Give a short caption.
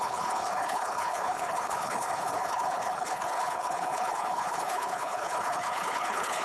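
Mercury 60 hp three-cylinder two-stroke outboard running in neutral.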